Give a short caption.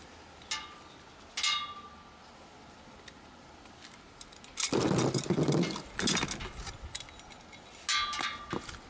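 Steel parts of a Smith machine clinking and clanking as they are handled during assembly.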